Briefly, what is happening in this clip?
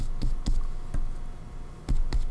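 Small flat paintbrush scratching acrylic paint onto a painting in a rapid series of short strokes.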